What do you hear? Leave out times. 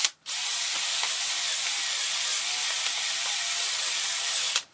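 Cordless drill spinning a brush attachment against the piston tops of a Chevy small-block, scrubbing off carbon and grime.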